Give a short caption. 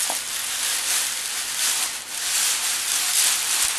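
Thin plastic shopping bag crinkling and rustling in irregular bursts as a cat burrows and noses around inside it.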